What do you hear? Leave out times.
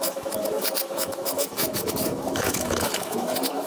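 A steel pointing trowel scraping and tapping mortar into the joint between stone coping slabs, in quick irregular scratches and clicks.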